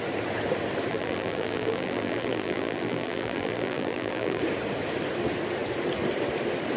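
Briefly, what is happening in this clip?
Fast river current rushing steadily: a constant wash of flowing water.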